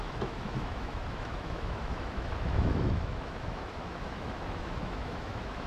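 Heavy rain falling steadily, heard as an even hiss. There is a swell of low rumble about three seconds in and a brief low thump near the end.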